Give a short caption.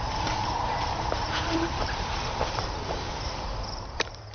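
Outdoor ambience with insects chirring.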